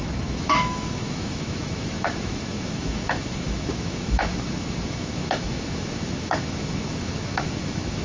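Sharp clicks repeating evenly about once a second, seven in all; the first has a short ringing tone after it.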